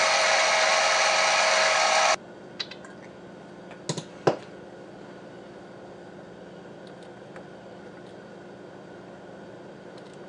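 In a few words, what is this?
drill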